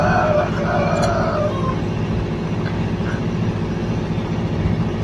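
A rooster crowing once, a call of about two seconds starting just after the beginning, over a steady low hum.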